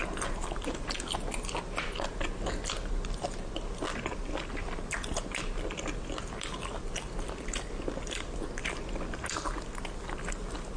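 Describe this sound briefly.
Close-miked eating of spicy snails in chili oil: wet chewing, lip smacks and sucking at the shells, with scattered sharp clicks as the shells are handled and bitten.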